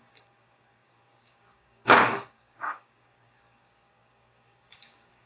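Cutters snipping a short piece of heat-shrink tubing: one loud, sudden snip a little over one and a half seconds in, a smaller click just after it, and a few faint handling clicks around it.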